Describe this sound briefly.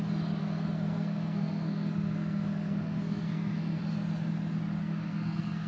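John Deere combine harvester running steadily under load while harvesting wheat: a constant low engine and threshing-machinery drone with a strong hum.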